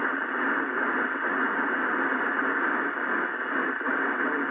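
Alba 40-channel CB radio on channel 19 FM putting out loud, steady static hiss through its speaker: the channel is open with no readable signal coming through.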